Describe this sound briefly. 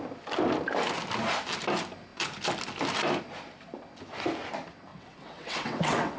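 Kitchen handling sounds at a refrigerator: the door opening and food being taken out, a series of sharp knocks and clatters.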